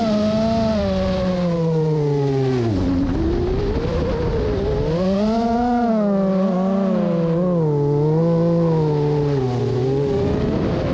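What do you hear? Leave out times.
Drone motors and propellers whining, heard from the onboard camera.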